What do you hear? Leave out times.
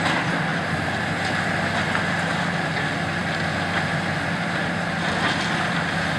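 High-reach demolition excavator's diesel engine running steadily as it breaks down a concrete building, with a few scattered knocks and clatter of concrete debris.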